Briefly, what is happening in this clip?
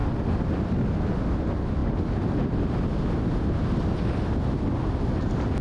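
Steady wind rushing over the microphone, with the low rumble of a car driving along the road.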